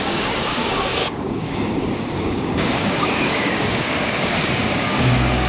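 Steady rush of sea surf with wind on the microphone. A low steady hum comes in near the end.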